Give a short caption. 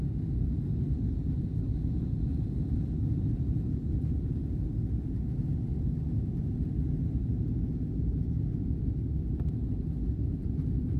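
Cabin noise of a Boeing airliner on its takeoff roll and climb-out: a loud, steady low rumble from the jet engines at takeoff thrust, with a faint steady whine above it.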